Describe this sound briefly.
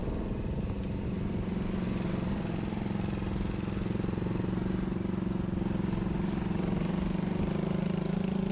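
Engine hum of passing motor vehicles.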